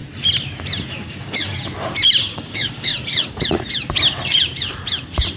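Several rose-ringed parakeets screeching: a steady run of short, shrill, downward-sliding calls, about three a second and overlapping. A couple of sharp knocks come through, around two-thirds of the way in and near the end.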